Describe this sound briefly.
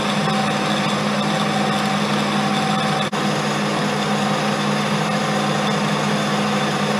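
A homemade lathe running steadily while a boring bar cuts the bore of a sleeve: an even motor and drive hum with a constant whine that holds unchanged throughout.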